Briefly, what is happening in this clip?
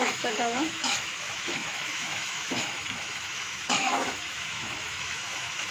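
A slotted metal spatula stirring tomatoes, garlic and dry red chillies frying in oil in a wok: a steady sizzle.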